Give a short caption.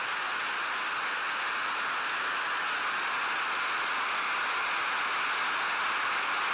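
Additively manufactured (3D-printed) three-chamber aerospike rocket engine hot-firing.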